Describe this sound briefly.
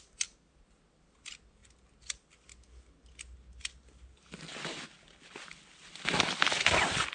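Rustling and crinkling of a Dutch army bivy bag's fabric and camping gear being handled.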